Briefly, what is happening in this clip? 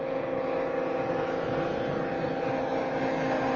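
Snowmobile engines running at high revs with a steady whine while skimming across open water.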